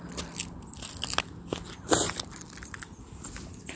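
Thin ice on a frozen road surface crunching and cracking under shoes: a few small crackles and one louder crunch about two seconds in.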